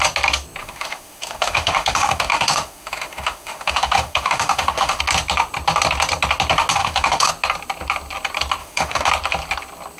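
Computer keyboard being typed on: runs of rapid keystrokes with a couple of brief pauses.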